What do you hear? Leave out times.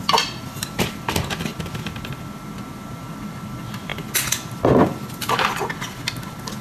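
Scattered clicks and knocks of plastic microwave containers and lids, and a silicone basting brush, being handled on a desk.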